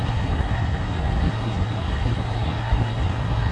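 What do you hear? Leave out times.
Honda 400X's parallel-twin engine running at a steady pace while riding, its low engine note even throughout, under a steady rush of road noise.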